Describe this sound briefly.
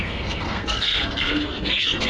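A flock of budgerigars chattering continuously.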